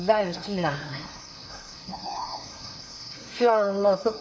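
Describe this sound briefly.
Steady high chirring of crickets.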